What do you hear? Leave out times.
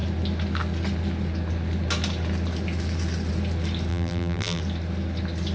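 Hot cooking oil sizzling and crackling in a pan as fried fish are lifted out, with a few sharp clicks of metal tongs, over a steady low hum.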